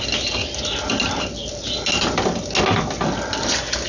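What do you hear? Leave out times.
Scattered clinks and knocks of metal tongs lifting glass canning jars and their lids out of a pot of hot water and setting them down, over a faint steady sizzle of simmering.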